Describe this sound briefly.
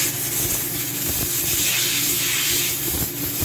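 Compressed-air blow gun blowing dust out of an air compressor's cabinet.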